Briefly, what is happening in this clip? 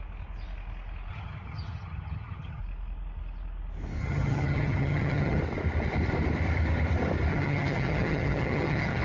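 EMD GL18B diesel locomotive under way, heard close up from alongside its cab: a loud steady engine drone mixed with running noise.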